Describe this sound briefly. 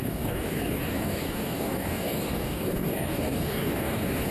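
Wind buffeting the microphone of a bicycle-mounted camera on a fast downhill ride.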